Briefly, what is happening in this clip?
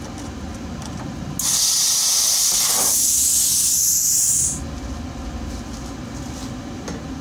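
Plasma cutter torch firing in three bursts of loud hiss.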